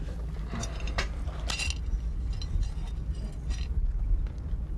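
A few light metallic clinks and knocks from hands working at an aluminium well-head casing, the loudest just under two seconds in, over a steady low rumble.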